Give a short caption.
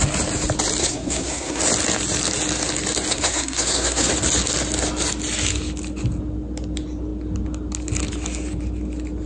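Packaging being handled and unwrapped: irregular crinkling and rustling of plastic wrap.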